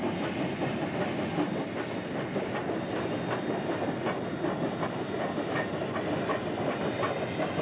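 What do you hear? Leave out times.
Queensland Rail C17-class 4-8-0 steam locomotive 974 and its train crossing a steel-truss and timber-trestle bridge: a steady rumble and dense clatter of wheels on the bridge.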